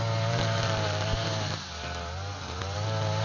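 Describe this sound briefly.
Backpack brush cutter's small petrol engine running at high revs while its nylon trimmer line cuts grass.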